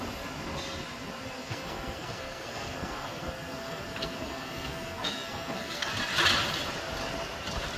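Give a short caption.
Volvo tracked demolition excavator running, its diesel engine and hydraulics giving a steady rumble with a faint whine, while its crusher jaws break concrete with several bursts of crunching, clattering rubble.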